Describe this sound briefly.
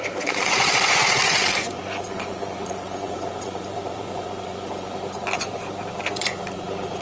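Domestic sewing machine stitching a folded blouse hem in four runs.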